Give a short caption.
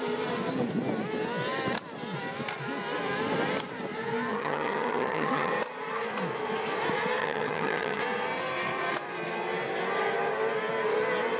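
A pack of cross cars racing together, their engines running loud and overlapping, the pitch rising and falling as they rev through corners and shift.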